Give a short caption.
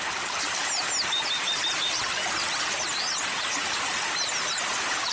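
Steady rush of flowing stream water, with scattered high, thin chirps and a few short trills from small songbirds.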